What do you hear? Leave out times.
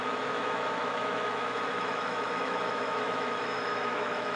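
Grizzly metal lathe running steadily at about 270 rpm, a hum made of several steady tones.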